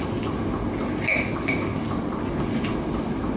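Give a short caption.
Metal knife and fork clinking against a ceramic plate while cutting French toast: a handful of short, sharp clinks spread out.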